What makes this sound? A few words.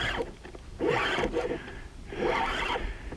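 breathing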